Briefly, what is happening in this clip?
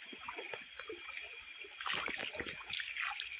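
Someone wading through a shallow river, water sloshing and splashing around the legs with each step. Underneath runs a steady high-pitched drone of night insects.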